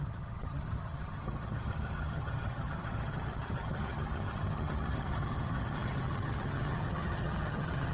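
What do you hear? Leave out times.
John Deere 544E wheel loader's diesel engine idling steadily after a cold start in freezing weather.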